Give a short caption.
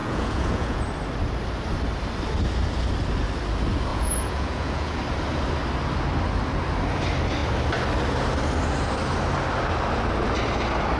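City street traffic: a steady hum of passing cars and heavier vehicles.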